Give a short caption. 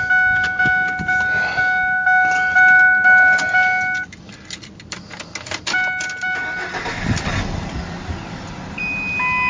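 Ford F150's 4.2-litre V6 being started: a steady in-cab warning chime and key clicks.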